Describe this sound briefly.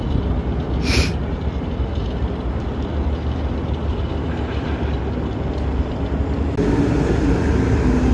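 Wind buffeting a phone microphone.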